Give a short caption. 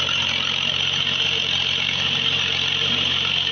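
Mahindra 275 DI tractor's three-cylinder diesel engine running steadily under load as it drags a puddler through flooded paddy mud.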